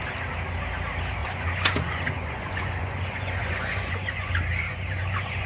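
A large flock of 27-day-old broiler chickens clucking and cheeping together over a steady low hum, with one sharp click about one and a half seconds in.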